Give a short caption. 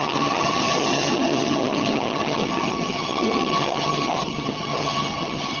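Electric commuter train running close past as it pulls into the station, its wheels clicking over rail joints with a faint squeal as it brakes.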